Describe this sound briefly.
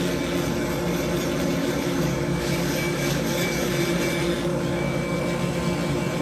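A high-speed rotary grinder running steadily as it cuts and reshapes the ports of a Stihl 461 chainsaw cylinder, a continuous whine with small dips and swells as the bit works the metal.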